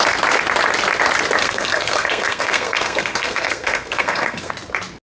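Audience applauding at the end of a talk, many hands clapping at once, thinning out toward the end before cutting off abruptly.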